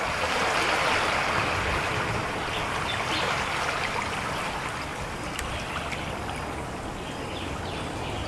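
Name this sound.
waves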